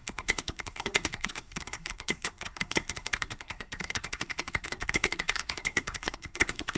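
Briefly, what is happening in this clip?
Custom Vortex Pok3r mechanical keyboard with Zealiostotle switches (clicky, Zealio-based hybrids with click jackets) and SA-profile keycaps, typed on continuously at a brisk, even pace.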